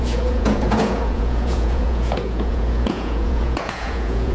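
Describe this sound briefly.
Egg mixture frying on a flat steel griddle inside a rectangular metal frame, with clinks and scrapes of a metal ladle and spatula against the frame and griddle.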